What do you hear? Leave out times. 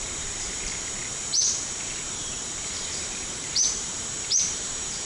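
Forest ambience.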